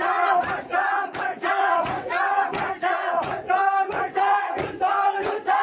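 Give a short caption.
A group of men doing standing matam.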